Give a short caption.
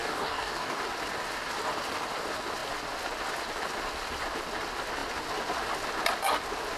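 Steady rain pattering on the surroundings, an even crackling hiss.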